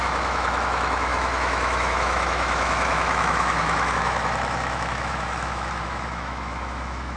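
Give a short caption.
Farm tractor's engine running as the tractor drives carrying a log on its front fork.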